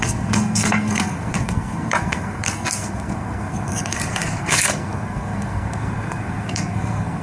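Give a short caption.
Hockey stick blade scraping and clacking against a street hockey ball on a concrete driveway, many sharp taps throughout, over the rolling of inline skate wheels on the pavement.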